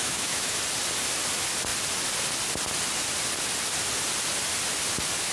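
Steady hiss of an old film soundtrack with no narration, broken by a handful of faint, brief clicks.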